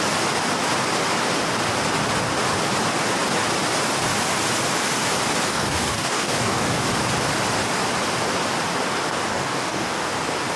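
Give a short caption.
Strong storm wind blowing through trees.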